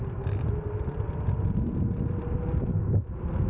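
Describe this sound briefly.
Nanrobot electric scooter riding along a street: its motor whine rising and falling with speed over a steady road rumble and wind on the microphone, with a few brief knocks.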